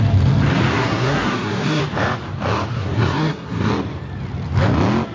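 Mega truck engines at full throttle launching off the line with a surge of noise about half a second in, then revving in quick repeated rising surges, more than one a second, as the trucks bound over the bumpy dirt course.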